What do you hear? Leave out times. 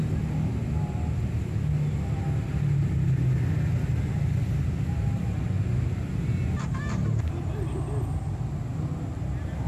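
Indistinct murmuring voices over a steady low rumble.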